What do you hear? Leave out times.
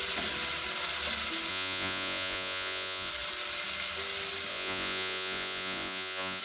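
Sliced onions frying in a little oil in a nonstick pot, a steady sizzle, while a wooden spatula stirs them around the pan.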